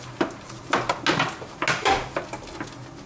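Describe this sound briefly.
Irregular metal clinks and knocks from the cover of a Toyota Corolla gearbox case being worked down over the shafts onto the other case half.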